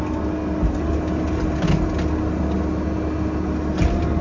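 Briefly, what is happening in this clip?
Bobcat E50 mini excavator's diesel engine and hydraulics running steadily, heard from inside the closed cab, with a steady hum throughout.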